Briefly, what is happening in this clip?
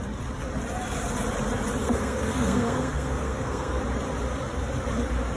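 A mass of honeybees buzzing steadily around an opened hive with frames full of bees.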